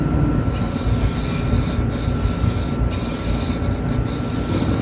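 Sharpie marker drawn along fiberglass through a rocket fin slot: a dry rubbing hiss in several strokes with short breaks between them.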